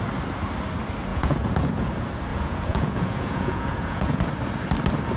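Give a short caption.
Aerial firework shells bursting: about ten sharp bangs at irregular intervals, several coming in quick pairs.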